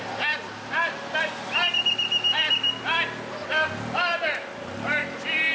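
A man preaching in a loud voice over a tuk-tuk's engine, which runs low and revs up twice as it comes closer. A steady high tone sounds for about a second, about one and a half seconds in.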